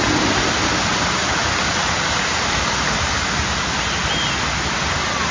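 The Dubai Fountain's water jets spraying high and falling back into the lake: a steady rushing hiss of falling water.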